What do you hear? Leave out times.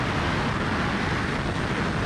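Steady rush of wind and road noise from a Kawasaki Ninja ZX-10R being ridden at an even speed, with its inline-four engine running underneath at a steady pitch.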